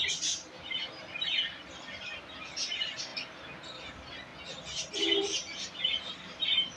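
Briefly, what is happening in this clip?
Zebra finches chirping: many short, high calls scattered throughout.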